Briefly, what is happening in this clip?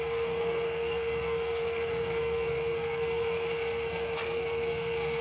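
Daewoo wheeled excavator's engine running steadily.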